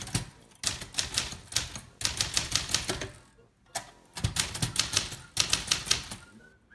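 Keys being typed on a 1948 Remington Noiseless Model 7 typewriter, in four quick runs of sharp clicks with short pauses between them. Its noiseless action pushes each type bar against the platen rather than flinging it at it.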